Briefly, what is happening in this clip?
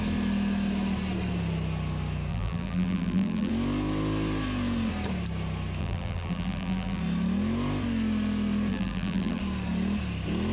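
Polaris Scrambler 1000 ATV's twin-cylinder engine running along a trail, its pitch rising and falling again and again as the throttle is opened and eased off.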